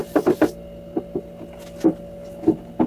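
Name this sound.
scrubbing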